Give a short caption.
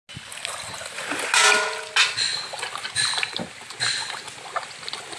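Tilapia feeding at the pond surface, taking floating feed pellets: a run of small, irregular splashes and plops in the water.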